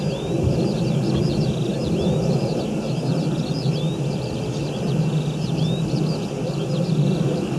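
Many small birds chirping and singing at once, a dense run of short high calls that never stops, over a steady low background rumble.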